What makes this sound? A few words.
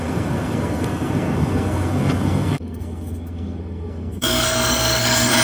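knife grinder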